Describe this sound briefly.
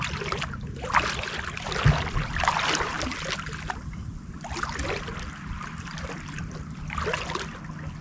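Shallow water sloshing and splashing in uneven swishes as a person wades through knee-deep water, over a steady low hum.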